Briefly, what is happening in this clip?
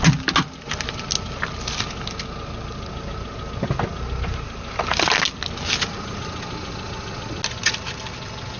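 A hammer striking naphthalene mothballs on asphalt.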